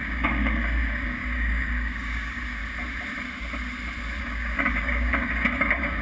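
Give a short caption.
Rough sea rushing and breaking around a ship's bow, with a constant low wind rumble on the microphone. A few sharp hits stand out.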